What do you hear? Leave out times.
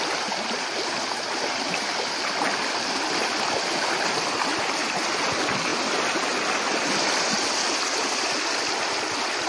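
Floodwater rushing fast over a submerged road and spilling into flooded paddy fields.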